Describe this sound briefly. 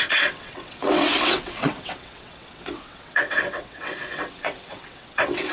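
Metal-on-metal handling noise: short bursts of scraping, rubbing and clinking as a freshly machined steel flange washer is worked onto a bench grinder's shaft.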